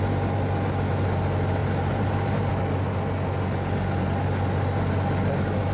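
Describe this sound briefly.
Cessna 172's piston engine and propeller running steadily in flight, heard from inside the cabin.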